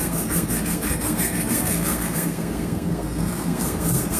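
Chalk pastel stroked over construction paper: faint, rhythmic scratchy rubbing at about four strokes a second, easing off briefly past the middle.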